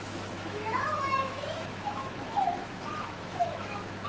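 A young child vocalizing playfully in short rising and falling non-word sounds, over a steady low hum.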